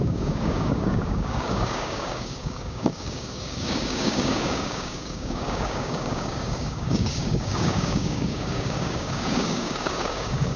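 Wind buffeting the microphone during a downhill ski run, over the hiss and scrape of skis sliding on packed snow. There is one sharp knock about two and a half seconds in.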